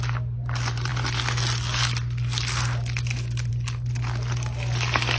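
Clear plastic protective film on a diamond painting canvas crinkling irregularly as hands lift and smooth it.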